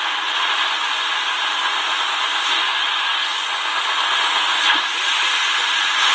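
Shortwave static hissing steadily from a Tecsun DR-920C portable radio's small speaker as it is tuned slowly across the 25-metre band, with a weak station faintly showing under the noise.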